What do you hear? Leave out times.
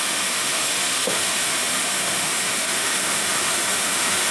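Large band sawmill running steadily.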